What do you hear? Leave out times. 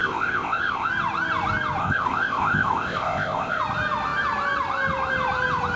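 Fire truck sirens on an emergency response.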